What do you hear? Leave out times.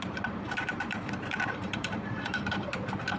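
Small brush scrubbing inside a plastic brake fluid reservoir to clean out old fluid residue.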